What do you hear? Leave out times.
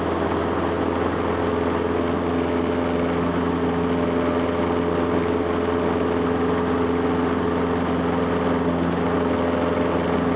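Cessna 150's Continental O-200 four-cylinder engine and propeller droning steadily in level flight.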